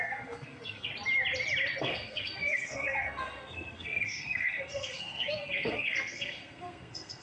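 A chorus of many birds chirping and chattering together, short sweeping calls overlapping without pause, with two faint clicks about one and a half and five and a half seconds in.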